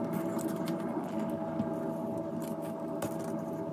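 Utility knife blade scraping along the edge of frosted window film, trimming it against the frame, giving soft scratchy clicks with one sharper click a little past three seconds in. A steady low hum runs underneath.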